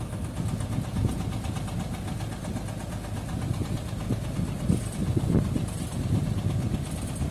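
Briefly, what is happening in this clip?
Heavy diesel engine idling steadily.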